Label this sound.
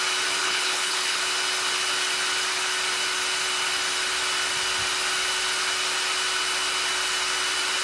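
cordless drill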